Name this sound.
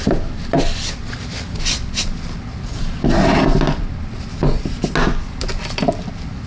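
screwdriver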